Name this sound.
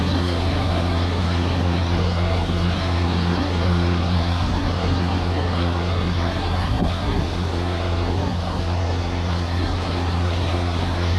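grain truck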